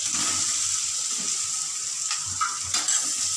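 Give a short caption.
Marinated paneer cubes sizzling as they shallow-fry in melted butter in a small steel kadhai, with a spoon scraping and tapping against the pan.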